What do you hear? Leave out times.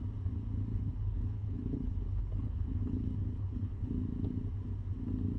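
Mother cat nursing her kittens purring steadily while being stroked.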